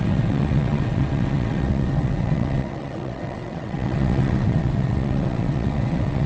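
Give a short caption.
Helicopter in flight, heard from inside the cabin: a loud, steady drone of engine and rotor with a steady high whine.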